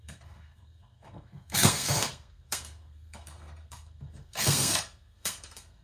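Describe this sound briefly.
Cordless drill spinning in short bursts as it backs screws out of a sheet-metal door liner panel.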